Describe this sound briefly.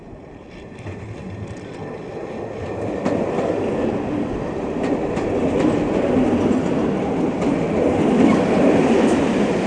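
British Rail Class 421 3-CIG slam-door electric multiple unit arriving and running past close by, its wheels clicking over the rail joints.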